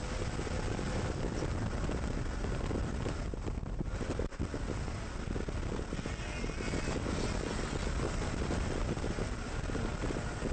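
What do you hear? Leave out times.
Prerunner truck's engine revving hard as the truck drives fast over sand.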